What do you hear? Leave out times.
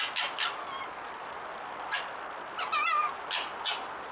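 Short harsh animal calls.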